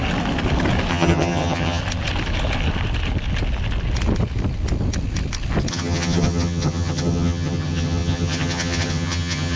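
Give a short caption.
Mountain bike riding over a rough dirt track: wind rumbling on the microphone, with the knobby tyre crunching over gravel and a constant irregular clatter as the bike jolts over stones.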